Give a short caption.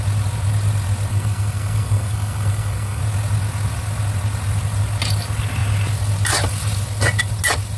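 Beef in a thick soy-and-oyster sauce sizzling and simmering in a stainless steel wok over a steady low hum.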